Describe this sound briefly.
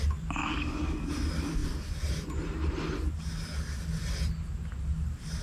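Rotary tube cutter being turned around a 3/4-inch copper pipe.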